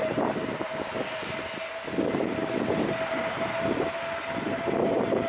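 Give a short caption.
JF-17 Thunder jet fighter's single Klimov RD-93 turbofan on landing approach: a steady whine over an uneven, gusting rumble.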